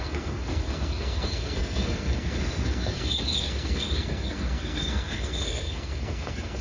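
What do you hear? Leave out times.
Freight train of covered hopper cars rolling past. Its steel wheels rumble and clack steadily on the rails, with a thin, high wheel squeal coming and going.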